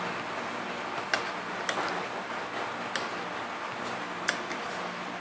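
A few scattered light clicks of a steel spoon against a ceramic bowl while marinade is spooned over raw chicken breasts, over a faint steady hum.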